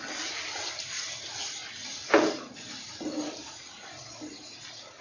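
Raw chicken mince and fried onions sizzling in hot oil in a wok, stirred with a wooden spatula. The spatula knocks sharply against the pan a little over two seconds in, with a softer knock about a second later.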